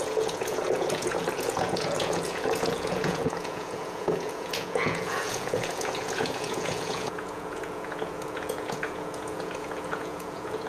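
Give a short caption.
Pork mesentery deep-frying in a pot of hot oil.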